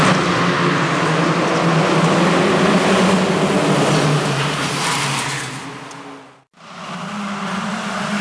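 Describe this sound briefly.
Car engine revving hard, its pitch climbing and dropping again and again as the car is driven round a tight course.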